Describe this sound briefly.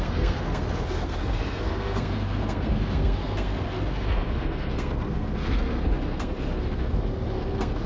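Heavy wind rumble buffeting the camera microphone at highway speed on a KTM Duke 390, with the bike's single-cylinder engine running underneath.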